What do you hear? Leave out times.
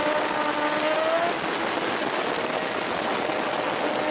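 Racing superbike engine heard from the bike itself at race speed, its pitch climbing hard as it accelerates out of corners and dropping away under braking, several times over. Heavy wind rush on the microphone runs under the engine.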